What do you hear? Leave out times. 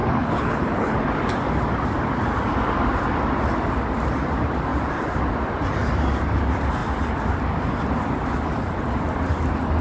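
City street traffic ambience: a steady hum of road noise.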